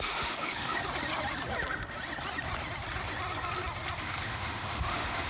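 Spinning reel being cranked steadily, reeling in a hooked fish, a continuous rattling whir with a sharp knock just after the start and another near the end.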